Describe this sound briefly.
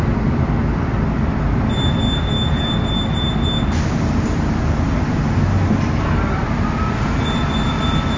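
Cabin of a Scania K280UB city bus under way: its Scania DC09 five-cylinder diesel and ZF Ecolife automatic gearbox run with a steady low rumble, along with road noise.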